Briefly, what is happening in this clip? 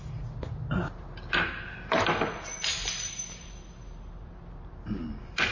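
Small metal hardware being handled: several sharp metallic clinks, a few of them ringing briefly.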